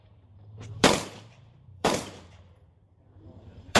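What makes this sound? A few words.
handgun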